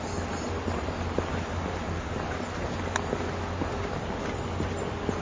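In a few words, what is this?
insect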